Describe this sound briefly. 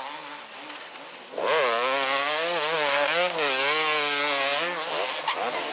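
Two-stroke motocross bikes racing past one after another, their engines revving hard and falling away in quick surges with throttle and gear changes, several loud passes in a row.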